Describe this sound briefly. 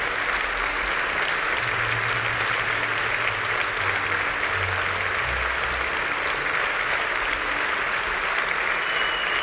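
Theatre audience applauding steadily at the curtain call.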